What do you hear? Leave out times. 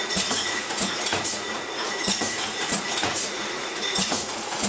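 Cider bottling line running: glass bottles clinking and rattling against each other and the metal guides as the rotary filler and corking machine turn, with rapid irregular clicks and clatter over a steady high whine.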